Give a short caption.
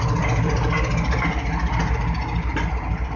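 GEU-40 diesel-electric locomotive engine running as the locomotive pulls away, its low rumble slowly fading, with a few sharp clicks from the train rolling over the track.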